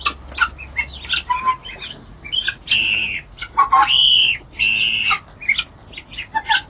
Soundscapes > Nature
Pintades Donzy Le National 2
A bunch of guinea fowls emitting their strange chuckles. Recorded at Donzy-Le-National, Bourgogne, France, may 2025 EM272 mics, mono-ish recording.
pintade, guinea-fowl, chuckle, farm